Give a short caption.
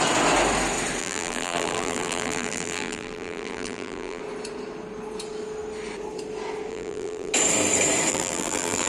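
A gantry crane handles a bundle of concrete railway sleepers.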